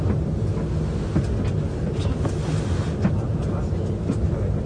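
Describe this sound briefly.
Steady low rumble and hum inside a moving train's passenger cabin, with scattered faint clicks and taps.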